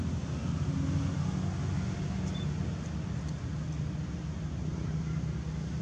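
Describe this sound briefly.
Steady low droning rumble with an engine-like hum.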